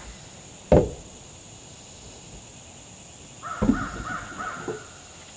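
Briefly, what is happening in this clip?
Hammer blows on wooden window framing: scattered single knocks.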